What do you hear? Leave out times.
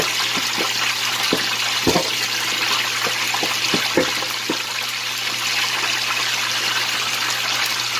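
Pork hock deep-frying in hot oil under a pan lid: a steady sizzle with scattered sharp pops as water in the meat spits in the oil.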